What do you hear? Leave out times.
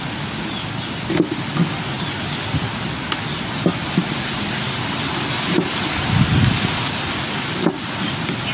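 Cleaver chopping limes on a wooden chopping board.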